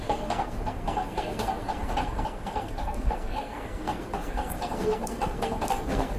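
Steady rhythmic ticking, about four to five ticks a second, with scattered light crackles and clicks from electrical tape being pulled and pressed by hand.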